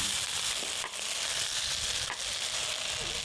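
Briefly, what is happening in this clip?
Small prawns sizzling in hot mustard oil in a steel wok as they are lifted out and tipped onto a plate, fried red and done. A metal spatula knocks against the wok a couple of times.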